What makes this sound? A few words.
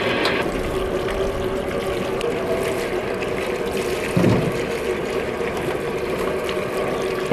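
running water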